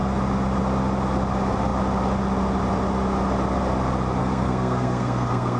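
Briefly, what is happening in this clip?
Cessna 152's four-cylinder engine and propeller droning inside the cabin under a loud rush of airflow.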